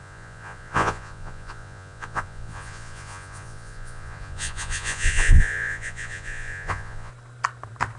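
Shrink wrap on a cardboard trading-card box being slit and torn off by hand: scratching and crinkling with scattered sharp clicks. A rasping stretch ends in a heavier tap about five and a half seconds in, over a steady low hum.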